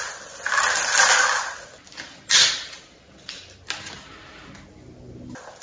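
Bubble wrap crinkling and rustling as it is pulled off a cardboard box, with a single sharp snap midway. Then faint scraping and rustling as a small knife slits the packing tape and the box flaps are opened.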